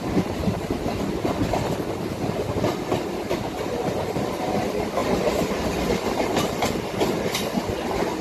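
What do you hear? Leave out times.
Electric multiple unit (EMU) local train running, heard from on board: a steady rumble with the wheels clicking over the rail joints.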